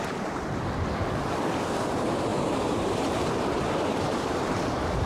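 Small surf waves breaking and washing up a sandy beach: a steady wash that swells a little in the middle and eases off again.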